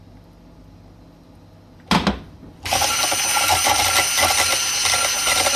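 A short sharp knock about two seconds in. Then an immersion (stick) blender switches on and runs steadily with a constant motor whine, emulsifying egg yolk and oil into mayonnaise as the oil thickens it.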